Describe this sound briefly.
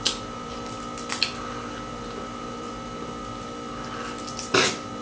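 Boiled blue crabs being cracked open and picked apart while eating.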